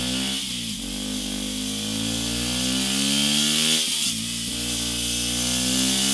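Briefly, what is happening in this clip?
KTM 125 Duke's single-cylinder four-stroke engine running hard through its exhaust.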